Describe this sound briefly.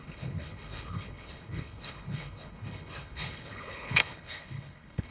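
Kapalbhati breathing.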